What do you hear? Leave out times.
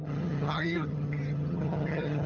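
Nissan S13 drift car engines revving in repeated rising and falling sweeps over a steady engine drone.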